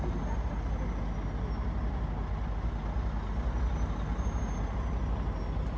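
A heavy diesel vehicle's engine running steadily with a deep, pulsing rumble.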